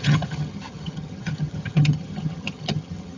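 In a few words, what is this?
camera mount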